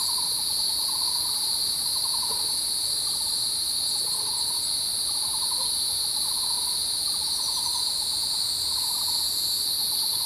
油茶園, 魚池鄉五城村, Nantou County - Cicada sounds
early morning, Birds and Cicada sounds
Yuchi Township, 華龍巷43號, 28 July